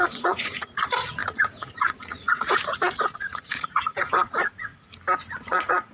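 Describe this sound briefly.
A small flock of three-month-old Bangkok game chickens feeding: frequent short peeping and clucking calls over many quick taps of beaks pecking grain off paving stones.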